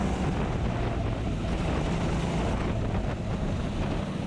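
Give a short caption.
Onboard sound of a racing kart's engine running hard, its pitch rising and falling as it speeds up and eases off, with other karts' engines close around it.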